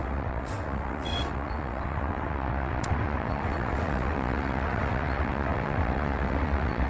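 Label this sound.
road traffic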